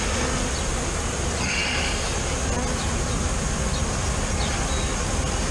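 A colony of Saskatraz honeybees buzzing steadily around an opened hive.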